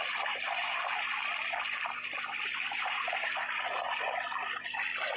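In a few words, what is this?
water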